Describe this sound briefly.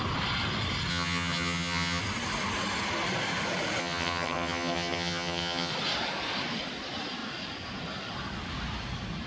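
Jet engines of a Boeing 737 airliner on low final approach passing close by.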